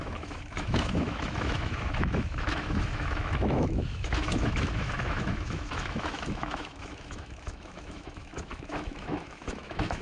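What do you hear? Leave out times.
Wind buffeting the microphone of a camera riding a mountain bike downhill, with the tyres rolling over a dirt trail and the bike clattering over bumps and roots.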